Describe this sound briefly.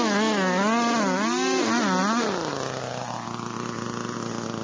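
Gas string trimmer engine revving up and down as it cuts through tall grass.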